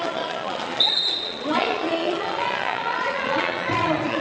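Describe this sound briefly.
Roller derby referee whistles.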